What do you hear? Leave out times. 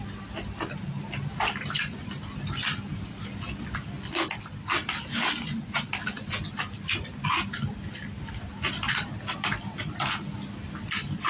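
Close-miked chewing and mouth sounds of a person eating fried milkfish, rice and raw vegetables by hand: irregular wet clicks, smacks and crunches right through, over a faint steady low hum.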